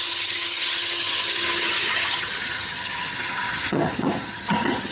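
Beef broth poured into the hot stainless steel inner pot of an Instant Pot, sizzling and hissing loudly as it hits the browned bits on the bottom, deglazing the pan. The hiss fades after about three seconds, and a few sharp knocks follow near the end.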